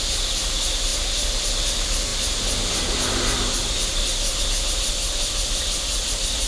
Birds and Cicada sound, train runs through, Traffic sound, Factory sound, Insects